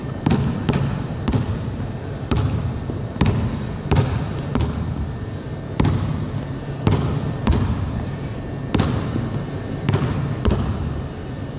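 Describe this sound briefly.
Basketball dribbled on a hardwood gym floor.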